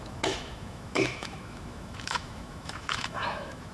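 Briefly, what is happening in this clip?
Axe chopping into a felled conifer log.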